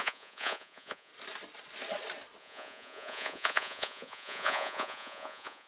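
Padded paper mailer rustling and crinkling as it is pulled open by hand and two small cardboard boxes are slid out, with irregular crackles and light clicks throughout.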